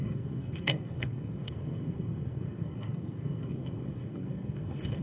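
Small clicks and taps of fishing line and tackle being handled in a wooden outrigger canoe, with one sharp click about half a second in, over a steady low hum.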